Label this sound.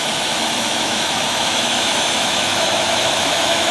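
jet engine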